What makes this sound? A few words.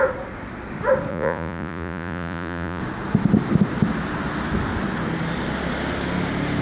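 dog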